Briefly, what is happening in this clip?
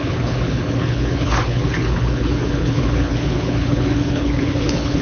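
Jacuzzi tub's whirlpool jets running: a steady pump-motor hum and rumble under churning, bubbling water.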